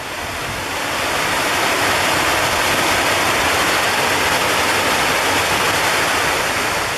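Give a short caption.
Brown dippers calling over a flowing stream.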